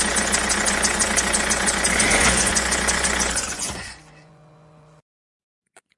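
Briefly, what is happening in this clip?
Tractor engine running steadily at idle.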